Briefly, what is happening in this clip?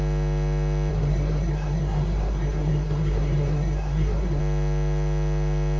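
Steady electrical mains hum: a low, unchanging buzz with a stack of higher overtones, and nothing else audible over it.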